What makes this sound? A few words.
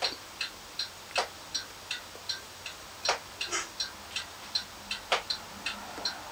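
mantel clock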